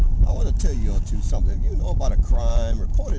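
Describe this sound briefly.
Steady low rumble of a car's engine and tyres heard from inside the cabin while driving, with a man's voice talking on and off over it.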